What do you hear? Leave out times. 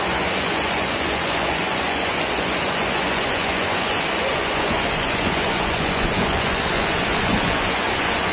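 Surplus water from a full lake pouring over a long stone weir and churning below it: a steady, even rush of falling water.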